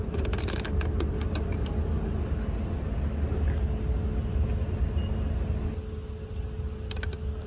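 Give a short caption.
Idling vehicle engines at a roadside stop.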